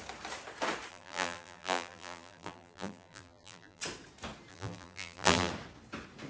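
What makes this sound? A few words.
knocking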